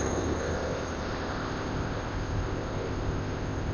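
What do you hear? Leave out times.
Twin electric ducted fans of an E-flite A-10 Thunderbolt II RC jet whining high in flight.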